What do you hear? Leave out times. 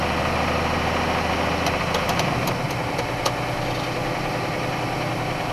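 Box truck's engine and drivetrain running while it gathers speed, heard inside the cab as a steady drone.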